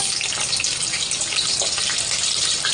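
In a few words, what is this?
frying oil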